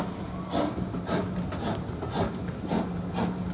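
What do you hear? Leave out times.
Exhaust beats of a steam locomotive pulling a train away from a station: about ten sharp chuffs, coming a little quicker as it gathers speed, over a steady low hum.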